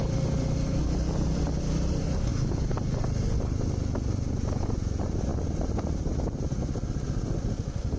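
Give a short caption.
Royal Enfield motorcycle engine running steadily under way.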